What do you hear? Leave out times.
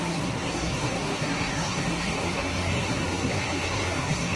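Tissue-paper converting and packing machinery running on a factory floor.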